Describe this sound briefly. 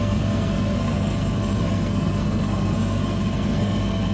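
Bell 429 twin-engine helicopter in flight: a steady rotor and engine drone with a faint high whine.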